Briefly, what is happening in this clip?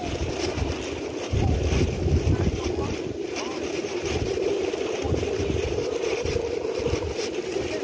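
Steady drone of Balinese kites' bow hummers (guangan) humming in the wind overhead, with gusts of wind buffeting the microphone.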